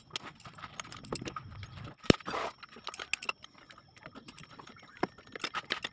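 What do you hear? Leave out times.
Scattered metallic clinks and rattles as the timing chain and tools are handled on a Suzuki K14B engine with its timing cover removed.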